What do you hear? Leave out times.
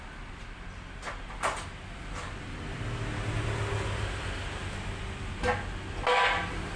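Steel knocks and clanks from a homemade pot-lifting cart being handled under a load of cement bags: a few sharp knocks.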